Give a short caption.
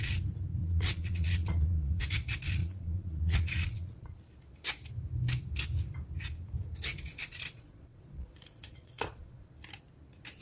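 Vegetable peeler scraping strips of skin off a raw sweet potato: a faint, irregular series of short rasping strokes.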